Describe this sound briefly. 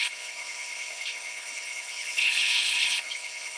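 Small benchtop metal lathe running, turning a 12L14 steel bar, with steady motor tones.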